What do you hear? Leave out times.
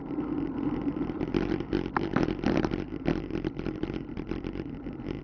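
Steady rush of wind and road rumble on the microphone of a camera riding through traffic, with scattered knocks and rattles.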